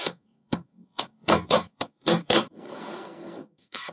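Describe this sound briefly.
Small neodymium magnetic balls clicking sharply as they snap together into strips and panels, often several clicks in quick succession, between stretches of rubbing and scraping as the ball strips slide over the tabletop.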